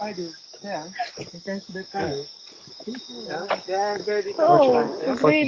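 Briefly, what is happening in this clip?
Night-time rainforest insects keeping up a steady, high-pitched shrill chorus, with people talking over it.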